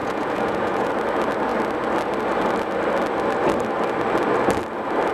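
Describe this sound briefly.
Tyre and road noise of a car driving at highway speed, heard from inside the cabin as a steady, even noise.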